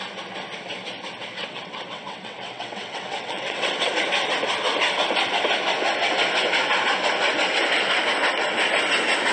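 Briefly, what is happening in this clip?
A train running.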